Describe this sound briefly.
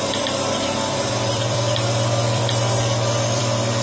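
Two-stage rotary vane vacuum pump running steadily.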